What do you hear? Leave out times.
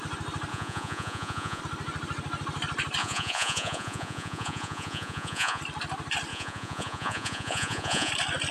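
A small engine running steadily with an even low pulse.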